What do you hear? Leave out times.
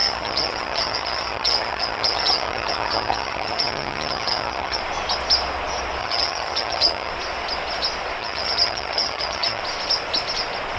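Outdoor woodland ambience: a steady chorus of rapid, high-pitched chirps over a broad hiss.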